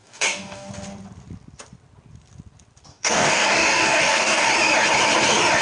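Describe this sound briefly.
Restored Hitachi excavator's diesel engine starting.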